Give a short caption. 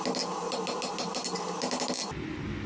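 Hand hammer striking red-hot steel bar stock on an anvil: three runs of quick repeated blows separated by short pauses.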